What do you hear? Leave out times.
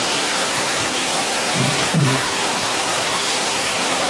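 Water running and splashing into the live seafood tanks from their circulation hoses, a steady trickling hiss.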